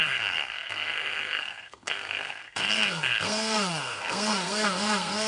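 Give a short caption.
Braun hand blender motor running in air, driving the blade shaft through a 3D-printed adapter. Its whine rises and falls in a string of short bursts as the switch is pressed and let go.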